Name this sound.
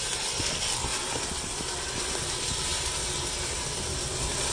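thermite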